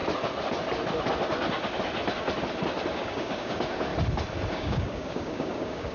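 Ride aboard a moving train: a continuous running rumble with many irregular clicks and clacks of the wheels over the rail joints, and a few heavier low thumps about four to five seconds in.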